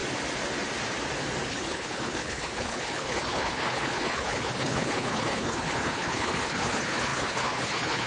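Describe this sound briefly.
O gauge tinplate model trains running on metal track, giving a steady rumbling noise without a clear beat.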